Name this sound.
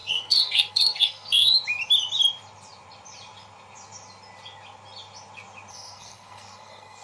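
white-eye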